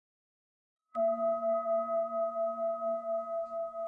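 A single struck metal tone rings out about a second in and sustains, wavering in a slow pulse about four times a second as it slowly fades.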